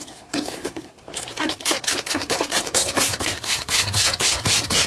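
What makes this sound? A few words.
spray bottle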